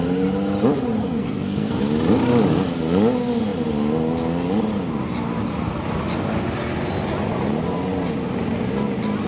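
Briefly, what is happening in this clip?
Sport motorcycle engine being revved up and down over and over as it is ridden slowly through a tight cone course. The pitch climbs and drops repeatedly.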